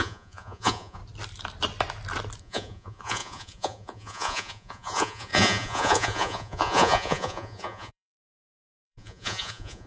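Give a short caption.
Hands squeezing, stretching and poking a slime mixed with small beads, giving a run of small clicks, crackles and squishes.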